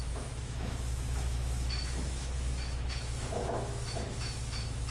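A hand trigger spray bottle squirting degreaser and a cloth wiping over a Land Rover bonnet panel: a string of short squirts and rubbing strokes, with one louder scrape about three and a half seconds in. A steady low hum runs underneath.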